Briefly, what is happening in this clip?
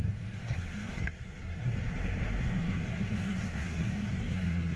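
The 103-cubic-inch V-twin of a 2012 Harley-Davidson Ultra Limited, fitted with an Andrews 57H cam and true dual exhausts, running under way with a steady deep exhaust rumble.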